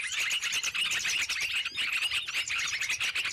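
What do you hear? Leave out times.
Yellow-vented bulbul calls: a loud, unbroken stream of fast, overlapping chattering notes, a lure recording for trapping the species.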